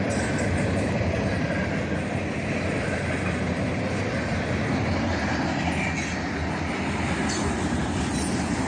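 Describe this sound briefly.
Freight train cars (tank cars and covered hoppers) rolling steadily past: the continuous rumble and clatter of steel wheels on the rails.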